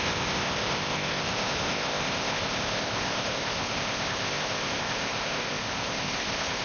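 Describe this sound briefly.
Mountain stream rushing over rocks and small falls.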